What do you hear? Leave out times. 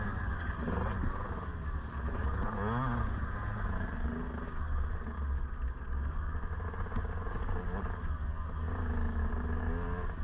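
KTM 150 SX two-stroke motocross bike engine under way, the revs climbing and dropping several times as the rider works the throttle and gears, over a heavy low rumble of wind on the onboard microphone.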